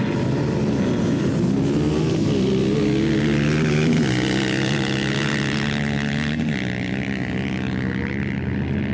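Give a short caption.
Sand-rail dune buggy and quad engines running and revving as the vehicles drag race across sand. The engine pitch climbs and falls several times as they accelerate and pass.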